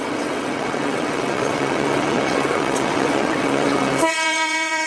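Narrow-gauge train with a DL47 diesel locomotive: a steady rushing noise with a low engine hum, growing louder, then one train horn blast of about a second near the end.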